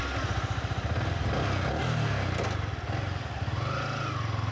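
Yamaha sports motorcycle's engine running while the bike stands still. It gets louder for about a second and a half around one to two seconds in, with two sharp knocks.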